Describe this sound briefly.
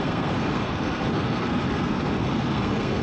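Wind rushing over the microphone of a bike-mounted action camera on a fast road-bike descent.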